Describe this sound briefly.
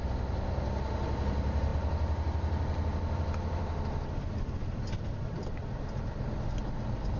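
Isuzu Gala III coach's 12PE1 V12 diesel engine running under way.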